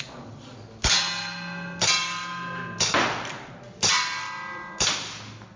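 Five shots from a CO2 revolver about a second apart, each pellet clanging on a hanging enamelled metal pan target that rings on briefly. Two fainter knocks follow near the end.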